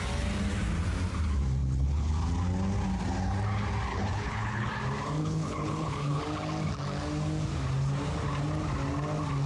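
Car doing a burnout: the engine is held at high revs, its pitch rising and falling, while the spinning tyres squeal and skid on the tarmac.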